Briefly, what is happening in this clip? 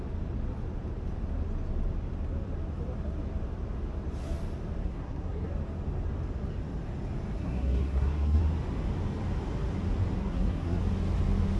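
Steady city street traffic.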